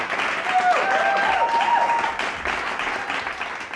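A crowd applauding with dense clapping that fades away near the end, with a few short rising and falling pitched calls over it between one and two seconds in.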